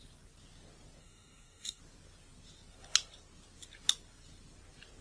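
A few light, sharp clicks of small metal parts and tools being handled on a disassembled Minolta Rokkor 58mm f/1.2 lens, the two loudest about a second apart in the second half.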